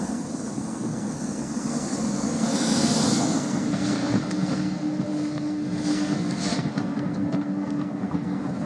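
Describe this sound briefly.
Gresley three-cylinder LNER K4 2-6-0 steam locomotive 61994 pulling away slowly.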